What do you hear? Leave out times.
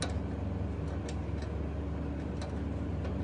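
Ratchet wrench clicking as nuts are run down on a steel plate.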